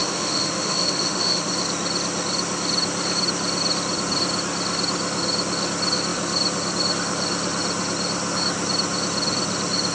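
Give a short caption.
Insects, cricket-like, chirping in a rapid, steady high trill over a steady low hum.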